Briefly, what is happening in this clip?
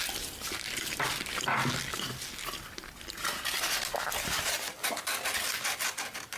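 Greaseproof paper and a cardboard pizza box crinkling and crackling as they are handled.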